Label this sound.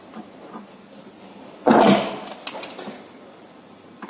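angle grinder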